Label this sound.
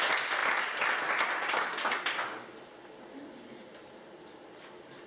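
applause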